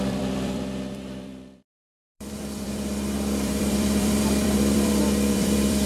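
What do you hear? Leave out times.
BR Standard Class 7 steam locomotive standing, with escaping steam hissing over a steady droning hum.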